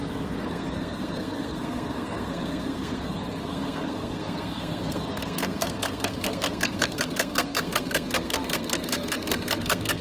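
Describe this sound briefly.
Eggs being beaten with a plastic spoon in a steel jug.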